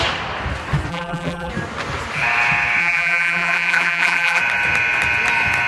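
Ice rink scoreboard horn sounding one steady buzz for about four seconds, starting about two seconds in, signalling the end of the first period. Just before it, a single sharp crack of a hit on the ice.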